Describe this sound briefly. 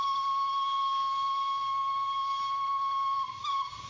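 Steam locomotive B 5112 sounding its steam whistle.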